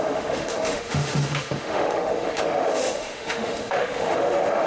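Steel wheels of a sawmill carriage frame rolling and clanking on a steel track, a rumbling slide broken by several sharp metal knocks, the loudest about four seconds in.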